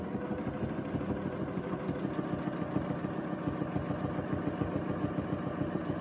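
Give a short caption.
Janome Memory Craft 6700P sewing machine stitching free-motion ruler quilting through a quilt.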